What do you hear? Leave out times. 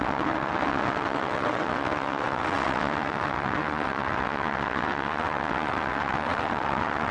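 Steady road traffic noise.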